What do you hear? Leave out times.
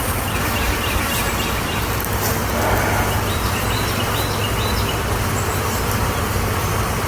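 Honey bees from a package in its screened shipping box buzzing steadily, with a few sharp clicks.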